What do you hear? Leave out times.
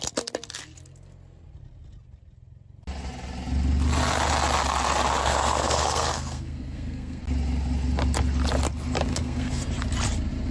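A car engine running low as a tyre rolls slowly over things on asphalt, with sharp cracks and crackling as they are crushed.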